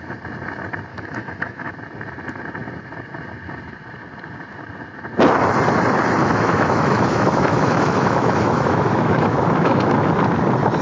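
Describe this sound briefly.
Steady road noise of a moving car heard from inside, with tyres hissing on a wet road.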